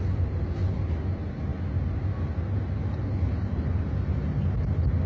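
Intercity coach at speed heard from inside the cab: a steady low engine drone mixed with road and wind noise.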